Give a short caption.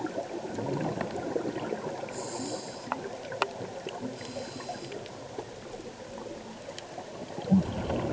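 Scuba diver breathing through a regulator, heard underwater.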